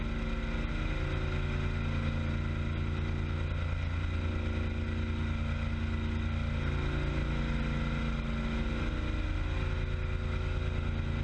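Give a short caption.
Motorboat engine running steadily at speed, running smoothly, with the churning prop wash of the wake.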